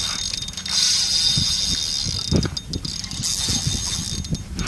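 The drag of a spinning reel buzzing as a hooked barracuda pulls line off, a high-pitched ratcheting whir that pauses briefly midway. Low knocks and rustles from rod handling sound underneath.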